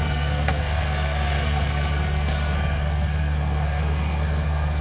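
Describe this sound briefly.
Heavy diesel engine of earth-moving machinery running steadily, a continuous low hum.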